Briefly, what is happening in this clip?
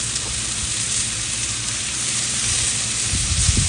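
Steaks sizzling on a hot Blackstone flat-top griddle: a steady frying hiss.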